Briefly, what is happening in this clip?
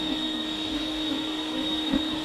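Bee vacuum running steadily, its motor giving a constant hum with a high whine, as the hose sucks honey bees off wild comb.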